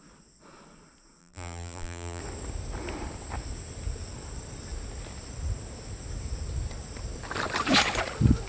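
Steady high insect drone over outdoor ambience, starting abruptly about a second in. About seven and a half seconds in, a loud brief rushing splash as a taut fishing line slices through the water surface when a carp is struck.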